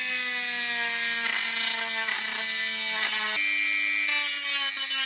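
Ryobi EHT150V rotary tool with a sanding drum, its motor whining steadily at high speed while it grinds a notch into the helmet's plastic chin guard, with rough scraping as the drum bites in. Its pitch steps up slightly a little past halfway.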